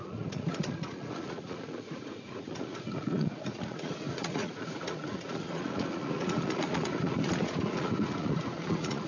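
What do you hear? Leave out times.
Yamaha G29 golf cart pulling away and driving over grass.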